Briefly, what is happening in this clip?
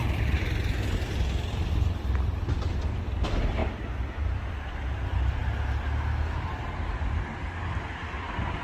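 Road traffic: a steady low engine rumble and tyre noise of passing vehicles.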